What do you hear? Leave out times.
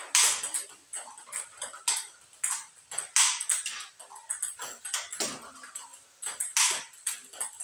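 Table tennis multiball drill: quick clicks of the ball off the bats and the table.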